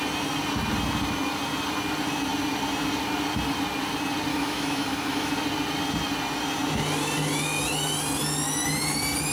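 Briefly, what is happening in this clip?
Front-loading washing machine spinning a half load.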